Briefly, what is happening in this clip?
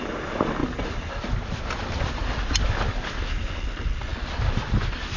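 2021 Trek Slash 7 mountain bike descending rough singletrack: tyres rumbling over dirt and rocks with frequent sharp knocks and rattles from the bike, over a steady low buffeting of wind on the microphone.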